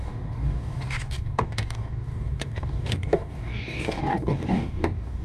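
Scattered clicks, taps and light knocks of tools and metal hose fittings being handled, over a steady low hum.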